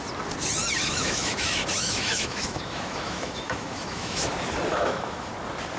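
A carbon match-fishing pole being shipped back, its sections sliding and rubbing in a few short swishing bursts, with a sharp knock just after the start and a couple of light clicks.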